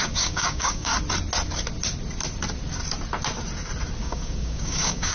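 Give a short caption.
Scissors cutting paper along a fold: two runs of quick snips.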